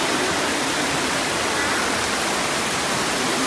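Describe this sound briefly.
Mountain stream flowing, a steady, even noise of running water.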